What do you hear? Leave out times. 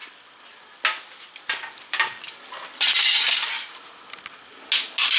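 Crossbow bolts and gear being handled, clinking and rattling against each other: a few light clicks.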